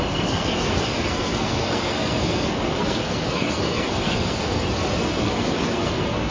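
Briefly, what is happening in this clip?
Steady rush of river current flowing past the weir outflow, with a high bird trill heard briefly a few times over it.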